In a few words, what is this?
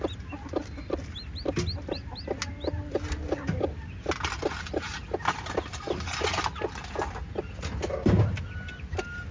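chicken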